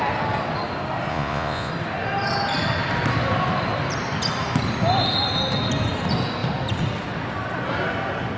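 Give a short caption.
Indoor basketball game: a ball dribbling on a hardwood court, sneakers squeaking, and players and spectators calling out, all echoing in a large gym hall.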